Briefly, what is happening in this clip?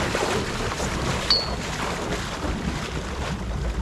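Wind and sea-water noise aboard a small boat at sea, over a low steady rumble.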